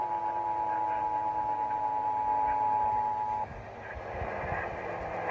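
Emergency Alert System attention signal, the steady two-tone 853/960 Hz alarm, playing through a Sangean HD Radio's speaker from an AM broadcast during a required monthly test. It cuts off abruptly about three and a half seconds in, leaving AM radio hiss.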